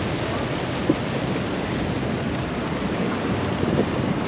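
Steady rushing noise of wind and sea water around a moving tour boat, with a brief knock about a second in.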